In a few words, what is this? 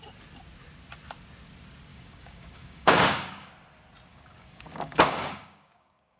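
gunshot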